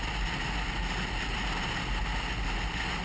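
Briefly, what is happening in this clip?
A car cruising along a road, heard from inside the cabin.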